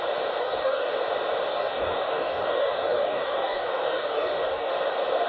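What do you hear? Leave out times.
Steady hiss under faint, unintelligible voices, sounding thin and tinny, as if heard through a small speaker.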